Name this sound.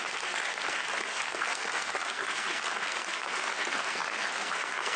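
applause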